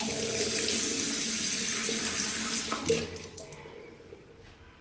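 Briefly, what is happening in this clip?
Bathroom sink tap running into the basin.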